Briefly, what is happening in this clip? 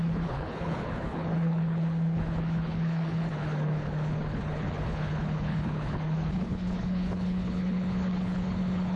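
Yamaha jet ski engine running at speed under a loud rush of wind and water, its note stepping up and down a few times with the throttle.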